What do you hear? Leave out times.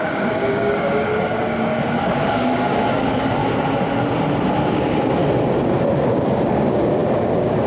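A Tokyu 5050 series 4000 electric train pulling away from a platform. The whine of its inverter-driven traction motors climbs in pitch as it accelerates.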